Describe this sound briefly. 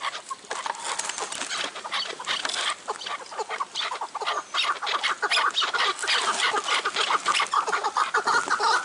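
Chukar partridges calling: a fast, continuous run of clucking 'chuk' notes.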